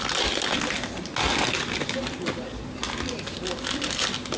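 Foil trading-card pack wrappers crinkling and tearing as packs are ripped open by hand, an irregular crackle with one sudden louder crack about one and a half seconds in.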